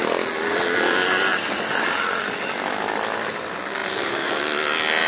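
Several vintage motocross bikes' engines running around the track at once, their pitch rising and falling as the riders open and close the throttle.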